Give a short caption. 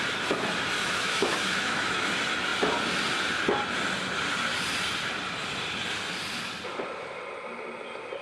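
SE&CR O1 class steam locomotive starting away with its cylinder drain cocks open: a loud, continuous hiss of escaping steam.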